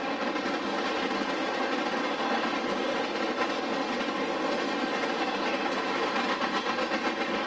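A CSX freight train's cars rolling steadily past close by: the continuous rumble and clatter of steel wheels on the rails.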